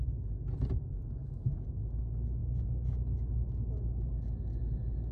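Steady low rumble of a car's engine and tyres heard inside the cabin while driving, with one sharp click about a second in.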